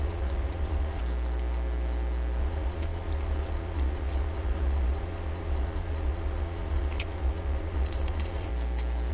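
Steady electrical hum on the recording, a low buzz with a ladder of even overtones that does not change. A few faint scratches and clicks come through it, with two sharper clicks in the second half.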